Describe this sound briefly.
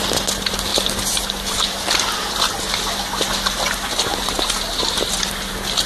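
Footsteps on snow: a string of short, irregular steps from people and a small dog walking, over a faint steady hum.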